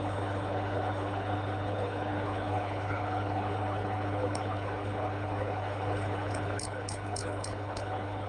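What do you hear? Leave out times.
Metal lathe running with a steady motor hum while the turning tool takes a light finishing cut along a brass bar.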